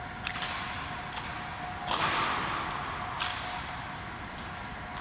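Honor guards' rifle drill: sharp clicks and knocks of rifles being handled and boot heels striking the floor, with one louder impact about two seconds in that rings on in the hall's echo.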